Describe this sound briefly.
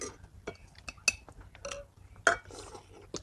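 Metal spoons and chopsticks clinking and tapping against ceramic soup bowls and plates during a meal: scattered sharp clinks, a few ringing briefly.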